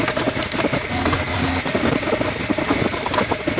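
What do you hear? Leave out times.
Plastic keycaps being pulled one after another off the 3D-printed key stems of an HP-86 keyboard. It makes a faint, irregular patter of small clicks and clacks.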